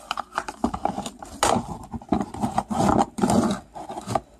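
Hard plastic toy houses and a small figurine being handled: a run of clicks, knocks and scrapes as the figurine is fitted inside. The sharpest knock comes about one and a half seconds in.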